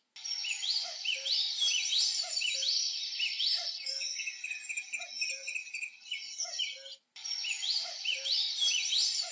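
Common cuckoo calling its low two-note, falling 'cu-coo' over and over, under a louder chorus of other songbirds singing rising whistles and trills. The sound cuts out briefly just after the start and again about six and a half seconds in, where the same stretch starts again.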